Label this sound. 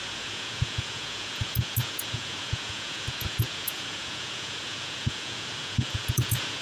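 keyboard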